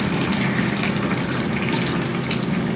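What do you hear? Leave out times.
Eggplant and tomato stew simmering in a pan on a gas stove, bubbling and sputtering, with soft plops as chickpeas are tipped into the sauce. A steady low hum runs underneath.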